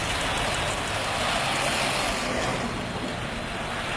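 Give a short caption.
Motor vehicle engines running steadily.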